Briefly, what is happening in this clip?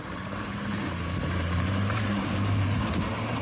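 A hatchback car driven hard through a dirt slalom comes closer and grows louder.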